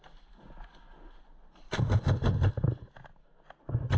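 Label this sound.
paintball marker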